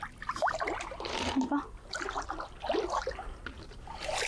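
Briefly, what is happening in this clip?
Shallow water splashing and trickling in irregular bursts as a person wades and works her hands and a plastic basin through it.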